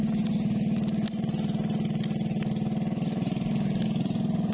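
A small engine running steadily at constant speed, a low drone with a fast, even pulse.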